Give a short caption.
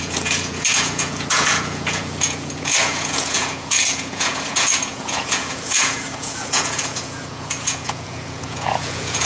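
Metal gate hardware clinking and rattling as a steel pipe pasture gate is unlatched and swung open: a series of sharp, irregular metallic clinks.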